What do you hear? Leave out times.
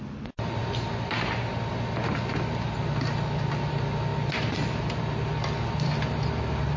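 Light clicks and knocks of laptop parts and an LCD panel being handled on a rubber repair mat, over a steady low hum.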